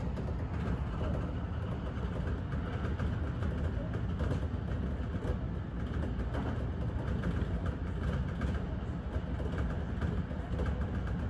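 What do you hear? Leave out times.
Kintetsu electric local train running along the line, heard from inside the front cab: a steady rumble of wheels on rails.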